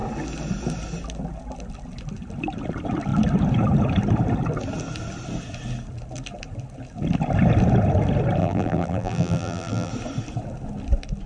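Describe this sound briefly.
Scuba diver breathing through a regulator underwater.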